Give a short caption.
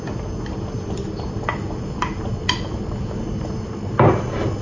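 Wooden chopsticks clicking lightly against a ceramic plate as food is pushed off it into a pot.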